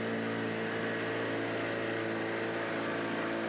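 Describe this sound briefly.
Boat engine running.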